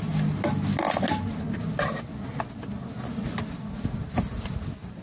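A metal tool prying and scraping at the plywood cover of a wooden bee package box: a few sharp clicks, the loudest cluster about a second in, then single clicks spaced out. A faint low hum fades out in the first second or so.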